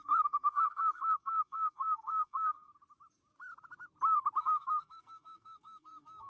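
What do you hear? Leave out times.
Zebra dove (perkutut) cooing: phrases of rapid, staccato trilled notes, repeated with short pauses between them.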